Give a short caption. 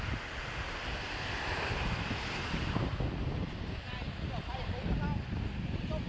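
Wind buffeting the microphone over waves breaking and washing onto a sandy shore, a steady rushing noise heavy in the low rumble.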